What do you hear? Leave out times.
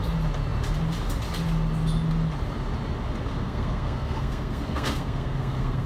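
Cummins L9 Euro 6 diesel engine of an ADL Enviro500 MMC double-decker bus, heard from on board.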